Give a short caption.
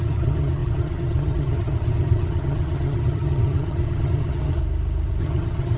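Porsche 911SC's air-cooled 3.0-litre flat-six idling steadily, as it runs while the dry-sump oil level is read on the dipstick.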